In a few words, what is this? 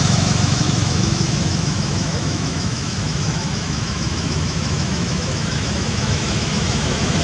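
rumble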